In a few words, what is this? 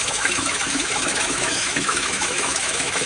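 running water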